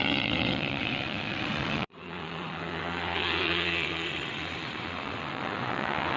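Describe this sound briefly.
Road traffic driving past one vehicle after another.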